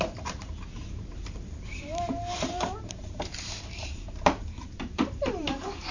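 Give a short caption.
A young girl's quiet, wordless vocalizing and murmured play voices while she plays with dolls, with a few sharp clicks and knocks of plastic toy pieces being handled.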